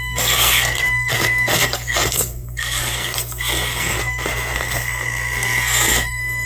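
Micro RC crawler's 050 electric motor and transmission whining steadily at a high pitch as it climbs, with irregular scrapes and knocks from the tyres and chassis on rock.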